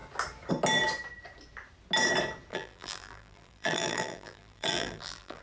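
Ice cubes dropped one at a time into a stemmed glass holding a little liquid, clinking against the glass with a short ring. About five clinks, roughly a second apart, the first one faint.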